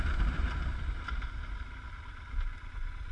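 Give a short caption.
A motorcycle engine idling with a steady low rumble, after a brief burst of highway wind and engine noise that cuts off abruptly.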